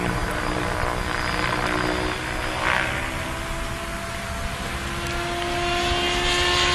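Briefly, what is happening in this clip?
Henseleit radio-controlled model helicopter making high-speed passes.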